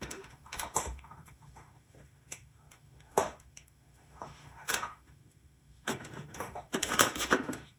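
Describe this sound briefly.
Paper and craft supplies being handled on a desk.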